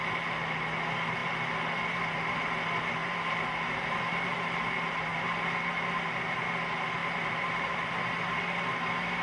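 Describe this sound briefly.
Countertop blender running steadily, puréeing fresh tomatoes without added water.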